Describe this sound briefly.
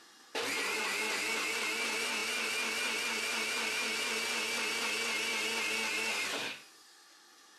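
A few light clicks and knocks as the blender cup is handled.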